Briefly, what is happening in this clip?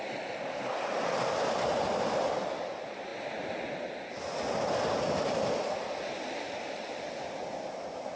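Small waves breaking and washing up a sandy beach.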